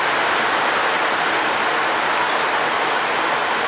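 Steady, even hiss of heavy rain falling outside.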